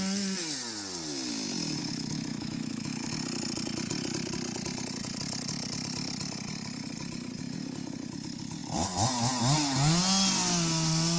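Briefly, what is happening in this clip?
Two-stroke chainsaw cutting through a log at full throttle.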